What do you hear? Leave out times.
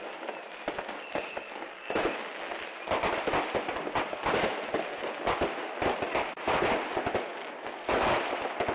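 Many fireworks and firecrackers going off at once: a constant crackle and rumble from all around, broken by frequent sharp bangs at irregular intervals.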